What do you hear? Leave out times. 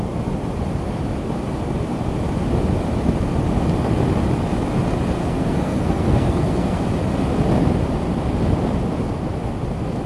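Wind rush over the microphone of a motorcycle-mounted camera, with the Honda CB500X's parallel-twin engine running underneath at a steady cruise.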